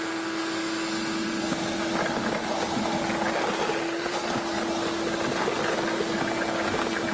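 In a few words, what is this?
shop vacuum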